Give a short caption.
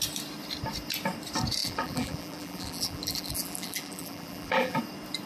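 Handling a glass whisky bottle with a wooden-topped cork stopper and a torn foil seal: scattered light clicks, taps and knocks of glass, cork and foil.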